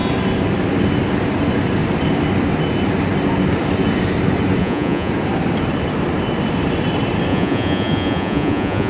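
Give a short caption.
City ambience: a steady hum of distant traffic rising from the streets below, with a few faint brief tones.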